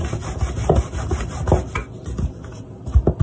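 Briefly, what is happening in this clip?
A rolling pin rolls out paratha dough, making a steady back-and-forth rubbing sound with several light knocks.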